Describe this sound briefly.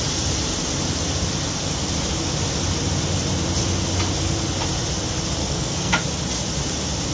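Shrimp and pork sizzling on a tabletop grill pan, a steady hiss over a low background rumble, with a couple of light clicks.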